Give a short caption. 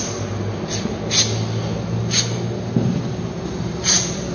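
Aerosol spray paint can hissing in short bursts, about twenty in all.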